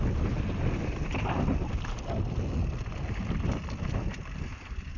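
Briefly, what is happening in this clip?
Wind buffeting the camera microphone as a Whyte G-170 mountain bike rolls fast down a loose dirt and gravel singletrack, with tyre crunch and short rattles and clicks from the bike.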